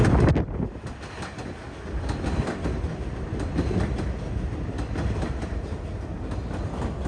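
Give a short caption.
R188 subway train pulling into an elevated platform.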